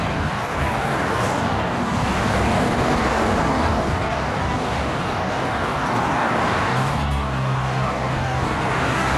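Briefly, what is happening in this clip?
2017 Ferrara Ultra fire engine's diesel engine running as the truck pulls out of the firehouse and drives off.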